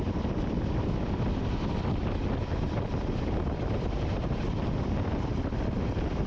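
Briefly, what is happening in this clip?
Steady wind rush buffeting the microphone on a motorcycle riding at road speed, mixed with the bike's running and road noise.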